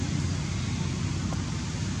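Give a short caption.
Steady outdoor background noise: a low, fluttering rumble under an even hiss, with no distinct events.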